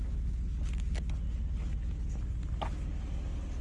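Steady low rumble of a vehicle travelling along a street, with a few faint ticks or rattles over it.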